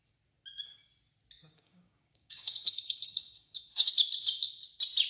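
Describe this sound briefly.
Baby monkey crying with high-pitched squeals.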